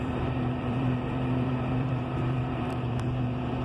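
John Deere 6150R tractor's diesel engine and drivetrain running steadily at road speed, heard inside the cab: a steady low hum with a second, higher steady tone. The AutoPowr transmission's eco function has brought the engine down to about 1500 rpm for cruising at over 40 km/h.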